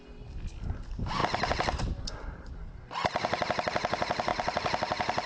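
Airsoft gun firing on full auto: a short burst about a second in, then a longer, even, rapid burst of nearly three seconds that cuts off just before the end.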